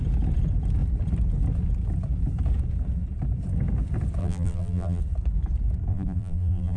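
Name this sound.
car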